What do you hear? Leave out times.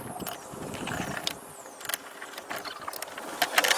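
Metal window regulator and its motor knocking, clattering and scraping against the sheet-metal inner panel of a 2003 Toyota Highlander's front passenger door as it is worked into position, in irregular bursts of sharp knocks and rubbing with short pauses.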